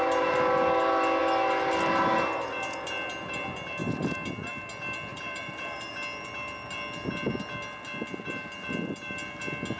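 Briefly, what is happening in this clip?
Multi-note air horn of an approaching freight locomotive sounding a series of long blasts, about five of them with short pauses between.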